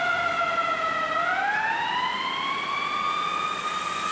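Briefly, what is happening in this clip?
Fire department ladder truck's siren winding up.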